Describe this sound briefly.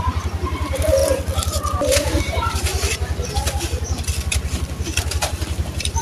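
Dry sand-cement lumps being crushed and crumbled by hand. Many small gritty crunches, with sand and grit trickling through the fingers and pattering down onto a sandy floor.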